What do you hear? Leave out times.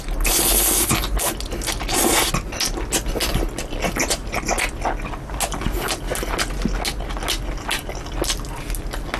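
Close-miked chewing of a mouthful of chewy jjolmyeon noodles: many small wet clicks and smacks.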